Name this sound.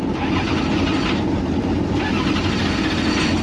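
race car engine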